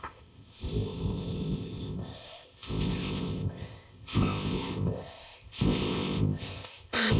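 A person blowing hard into the embers of a small wood fire to rekindle it: five long, gusty puffs of about a second each, with quick breaths taken between them.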